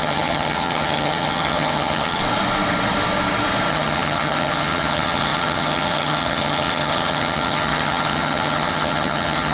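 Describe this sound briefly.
Milling machine running with a fly cutter taking a light facing cut across a weld-repaired cast aluminum face, a steady whirring machining noise.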